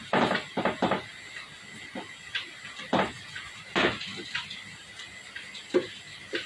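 Felt-tip marker writing on a whiteboard: a series of short, separate strokes and taps, the sharpest about three and a half seconds in.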